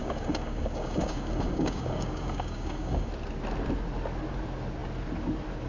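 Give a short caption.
Volkswagen Touareg engine running steadily at low revs off-road.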